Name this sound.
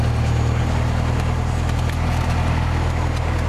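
aircraft engine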